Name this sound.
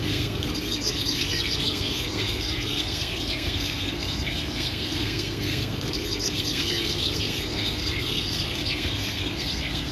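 birds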